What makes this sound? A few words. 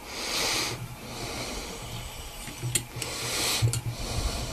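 breathing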